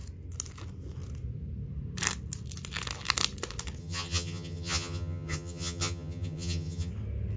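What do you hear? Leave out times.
Thin clear plastic wrapper around a set of photocards being torn open and peeled off.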